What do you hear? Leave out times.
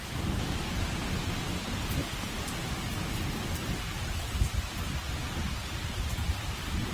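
Thunderstorm wind gusting while heavy rain falls steadily.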